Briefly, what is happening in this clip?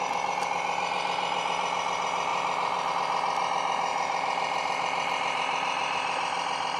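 Radio-controlled model trucks running, a steady engine-like drone.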